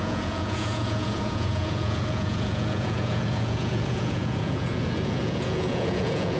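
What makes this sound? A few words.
freight train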